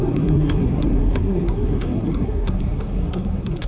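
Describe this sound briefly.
Car interior while driving: a steady low rumble of tyres and engine with scattered light clicks and rattles.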